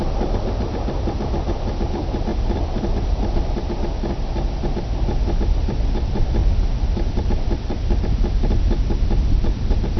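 Piper Cub's engine running with a low, steady drone as the plane settles onto grass to land.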